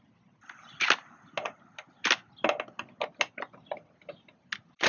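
Scattered sharp clicks and clacks as the impact socket and adapter are handled and fitted onto a wheel lug nut, then about five seconds in a Ryobi brushless compact impact driver starts hammering loudly on the lug nut, torqued to about 80 ft-lb, to break it loose.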